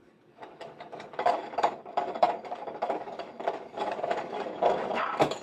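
Irregular clicking and rattling of small metal safe-lock parts being handled and worked, with no steady motor tone.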